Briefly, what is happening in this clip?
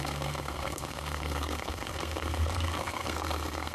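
Steady rain pattering on rose leaves: a continuous hiss of many small drop hits, with an occasional sharper single drop.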